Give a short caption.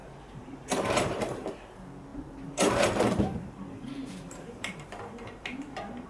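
Petrol push lawn mower being pull-started.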